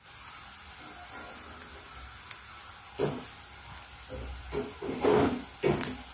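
Thin, crisp fried potato chips being snapped and crumbled between the fingers: a run of sharp, crisp cracks, loudest a little past the middle, over a faint steady hiss.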